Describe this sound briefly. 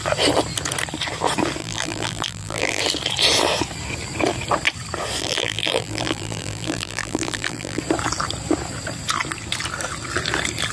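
A man biting and chewing cold mixed chicken feet in hot and sour sauce: a continuous run of irregular short mouth smacks and clicks.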